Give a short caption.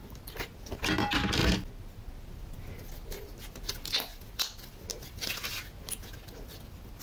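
Close-up handling sounds: irregular taps, clicks and scrapes as plastic toy cars and small decorations are handled and set against a glass baking dish, with short rustling stretches in between.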